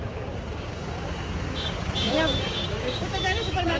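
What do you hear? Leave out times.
Busy street traffic: a steady low rumble of vehicle engines.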